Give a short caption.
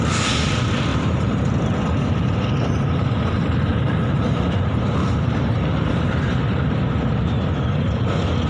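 Long freight train of covered wagons rolling steadily past: a continuous low rumble of steel wheels on rails.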